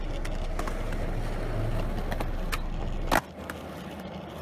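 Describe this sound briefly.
Skateboard wheels rolling on a hard court surface with a few light clicks.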